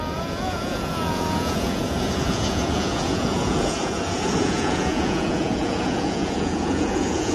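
Jet noise of a Boeing 737-800 on short final, its CFM56-7B engines at approach power. A wavering whine fades out about one and a half seconds in over a steady rush, and the rush grows heavier toward the end as the plane comes close.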